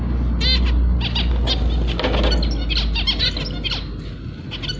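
Male zebra finch singing: a run of short chirps and buzzy notes, busiest in the first four seconds and thinning out toward the end.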